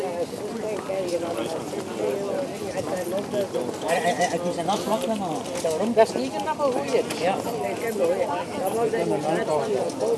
Aalst, België - Local market
Grote Markt, Nieuwstraat, Hopmarkt. Long walk in the local market, taking place on Saturday morning. At several times, we hear the elderly talking to each other.